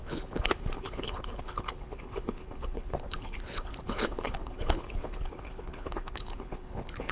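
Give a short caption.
Close-miked chewing and biting of chili-sauced seafood: irregular wet mouth clicks, smacks and crunches, with a faint steady hum underneath.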